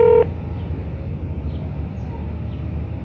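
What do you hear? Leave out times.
Telephone ringback tone played through a smartphone's speakerphone while an outgoing call connects.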